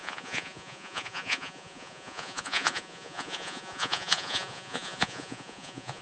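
Handling noise from a small plastic toy cable car: scattered faint clicks and rustles as its yellow cable and hook are twisted and pulled loose.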